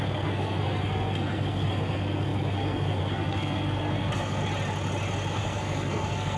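Steady running noise heard inside a moving passenger train coach: wheels rumbling on the rails under a constant low hum.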